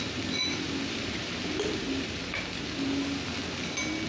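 A spoon stirring soy sauce and sugar in a small ceramic bowl, clinking against the side of the bowl four times.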